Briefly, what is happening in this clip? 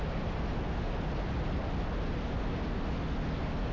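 Royal Enfield Meteor 350's single-cylinder engine running steadily at highway cruising speed, mixed with heavy wind rush on the bike-mounted microphone.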